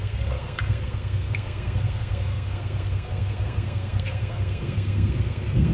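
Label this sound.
frying food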